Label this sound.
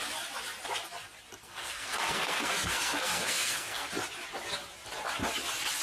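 water splashing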